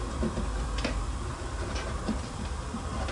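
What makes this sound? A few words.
pencil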